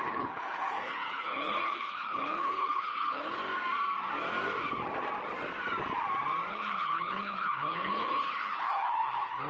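Tires squealing without a break as a Dodge Challenger Hellcat slides through a drift with traction control off, its supercharged V8 revving up and down about once a second.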